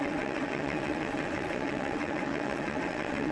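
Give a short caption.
Milling spindle running steadily with an end mill taking light cuts along a metal follow-rest part: an even machine hum with several steady tones and the noise of cutting.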